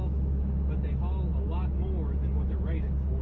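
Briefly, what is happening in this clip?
A man talking over the steady low drone of a Dodge pickup's engine and tyres, heard from inside the moving cab.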